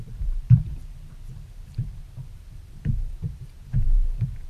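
Small waves slapping against a boat's hull: irregular low thumps and knocks, with the loudest around the middle and near the end.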